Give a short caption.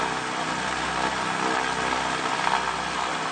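The Cessna 310Q's two piston engines running steadily, heard from inside the cockpit.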